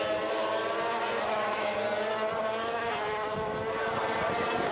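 MotoGP racing motorcycle engines running at high revs, several heard at once as the bikes go through the corner and away.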